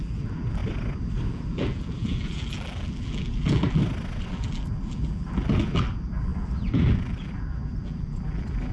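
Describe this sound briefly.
Tabby cat purring as it is stroked, a steady low rumble under irregular rubbing and knocking where fur and a hand brush the microphone up close.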